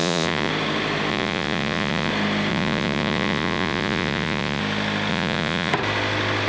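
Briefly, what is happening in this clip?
Wood-Mizer LT70 bandsaw mill running steadily on its engine while the band blade saws through a paulownia log.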